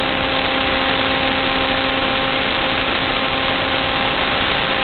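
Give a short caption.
Steady electrical hum of several tones over an even hiss, the noise of a sewer inspection camera's recording system.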